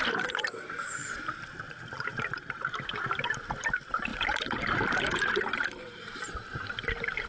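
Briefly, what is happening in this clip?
Scuba diver breathing through a regulator underwater.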